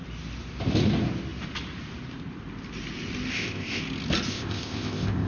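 BMX bike riding off a shed roof: a heavy thump about half a second in, then one sharp landing impact as it comes down onto the grass, with the bike rolling on afterwards.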